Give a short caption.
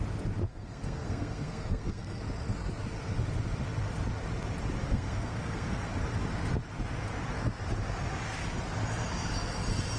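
Steady low rumble and road noise of a moving vehicle.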